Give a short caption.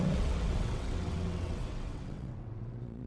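A whistled tune over a low steady car engine hum.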